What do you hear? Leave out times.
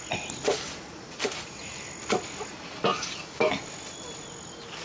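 Leafy greens being cut on a curved sickle-style blade over a metal bowl.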